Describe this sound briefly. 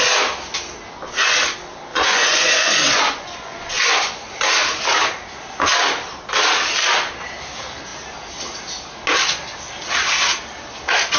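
A wide steel plastering knife scraping across a ceiling as a thin coat of plaster is spread and feathered out at the edges, in repeated short, irregular strokes.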